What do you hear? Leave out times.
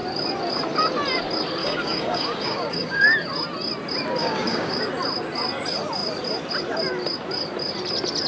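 Crickets chirping in a steady, evenly pulsing high trill, with scattered bird calls over a soft wash of the sea.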